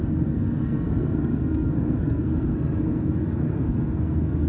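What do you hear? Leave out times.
Steady, loud drone of a Boeing 737's jet engines and rushing air, heard inside the cabin as the airliner climbs out after takeoff. It is deep and even, with a faint steady hum riding on top.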